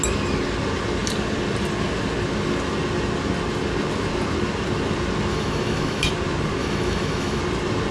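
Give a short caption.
Kitchenware clinking now and then: about ten separate sharp clinks of glass, dishes or cutlery.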